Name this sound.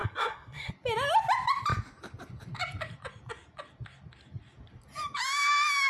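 vocal cries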